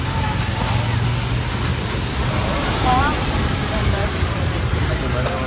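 Street ambience: a steady low traffic rumble with faint voices of people talking in the background.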